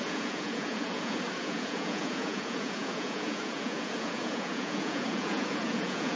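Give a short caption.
Ocean surf breaking on a beach, heard as a steady, even rush of water noise.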